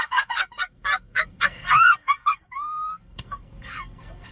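A woman laughing hard in quick, stuttering cackles. The laugh ends in a short rising squeal about three seconds in, followed by a sharp click.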